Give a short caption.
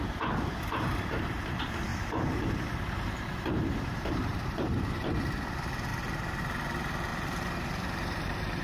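Vehicle engines running steadily.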